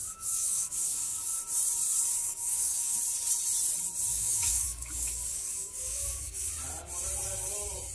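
A bare hand rubbing and smearing wet clay paste over the outside of a stainless-steel pot, making a rasping hiss in repeated strokes, about one or two a second.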